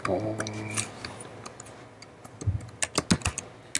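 Computer keyboard keystrokes clicking faintly and irregularly as code is typed, with a short run of louder clicks about three seconds in.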